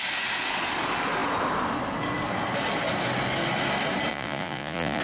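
Manx Electric Railway Car 2, a vintage electric tramcar, running slowly on its track: a steady rumble of wheels on rails and traction gear, louder from about two and a half seconds in as the car comes close.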